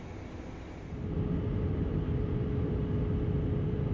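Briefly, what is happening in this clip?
Airbus A319 cabin noise heard from inside.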